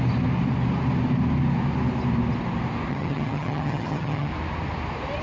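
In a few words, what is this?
traffic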